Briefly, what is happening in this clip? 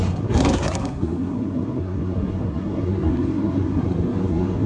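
Scania OmniCity single-deck bus heard from inside the passenger cabin while under way: steady low engine and drivetrain hum with several held tones, and a few short sharp rattles or knocks from the cabin fittings.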